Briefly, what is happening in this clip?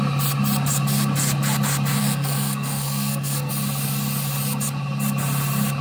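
Small spray-paint machine running: a steady motor hum from its compressor, with the hiss of paint being sprayed that comes and goes.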